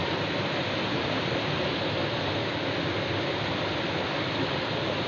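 Rushing water of a rocky river tumbling over small cascades, a steady, even noise.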